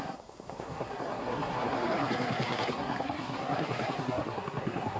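Royal Enfield Bullet single-cylinder motorcycles riding past, their engines running with a fast, even beat. The sound drops briefly about half a second in, then grows louder as a bike comes closer.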